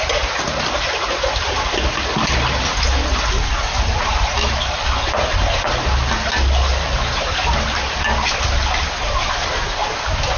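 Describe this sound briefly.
A steady high-pitched insect drone that breaks off and resumes a few times, with scattered light clicks and knocks.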